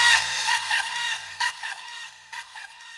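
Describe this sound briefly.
Tail of a funk track's vocal.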